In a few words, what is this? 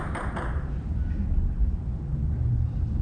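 table tennis ball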